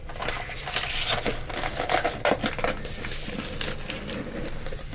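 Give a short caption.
Tissue paper and paper packaging crinkling and rustling in several bursts as a small jewelry box is unwrapped and handled, with a few sharp clicks of fingers on the box.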